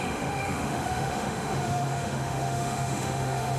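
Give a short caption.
Inside a London Underground 1992 Stock train car: steady running noise of wheels on rails.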